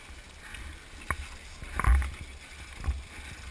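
Low muffled rumble of a racing sidecar on the move, picked up by an onboard camera, with scattered knocks and one loud thump about two seconds in.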